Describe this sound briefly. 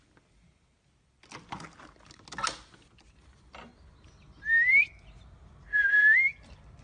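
Clicks and a sharp clack from a door handle and latch as the door is opened.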